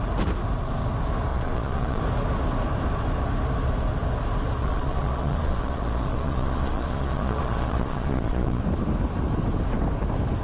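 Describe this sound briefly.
Wind rushing over the microphone of a road bike descending at speed, a steady loud rush mixed with tyre and road noise, with a couple of brief ticks.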